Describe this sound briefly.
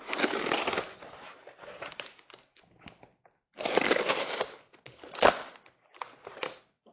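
Cardboard shipping box being opened by hand: long ripping and scraping stretches as the tape and flaps are torn and pulled back.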